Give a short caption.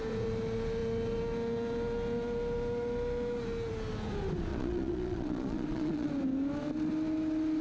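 Kawasaki ZX-6R inline-four race engine at high revs, heard onboard with wind rushing past.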